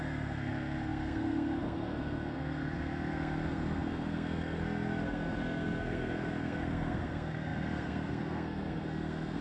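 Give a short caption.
Yamaha XT250's single-cylinder four-stroke engine running while the bike is ridden.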